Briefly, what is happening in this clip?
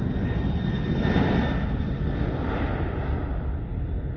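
Airliner's engines at takeoff power as the aircraft passes.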